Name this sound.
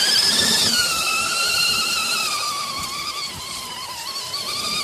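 RC truck motor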